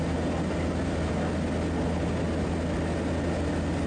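Steady drone of a propeller airliner's engines in flight, heard inside the cabin: a constant low hum under an even rush of air noise.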